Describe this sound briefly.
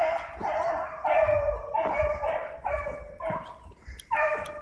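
Rabbit hounds baying out of sight in the brush.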